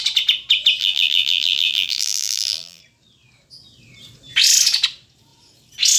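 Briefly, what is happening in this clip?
Kapas tembak bulbul singing in repeated fast rattling trills.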